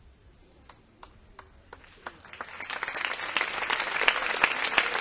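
Audience applause: a few scattered single claps about half a second in, then clapping spreads through the crowd and swells into full applause.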